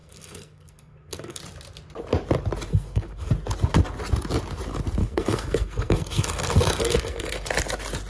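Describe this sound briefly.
Packaging being crinkled and torn open.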